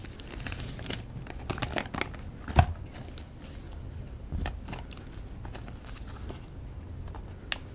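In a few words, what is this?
plastic packaging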